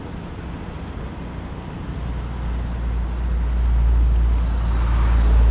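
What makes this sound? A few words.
freight train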